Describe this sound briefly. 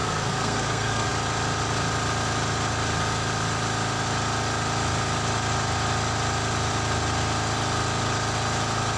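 Small stationary engine driving a self-priming centrifugal water pump.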